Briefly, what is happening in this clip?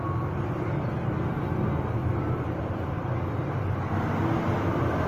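A steady low mechanical rumble with a hum, like a running engine or motor, unchanging throughout.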